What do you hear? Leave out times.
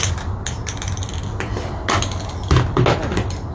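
Aerosol spray can being shaken, its mixing ball rattling in quick clicks.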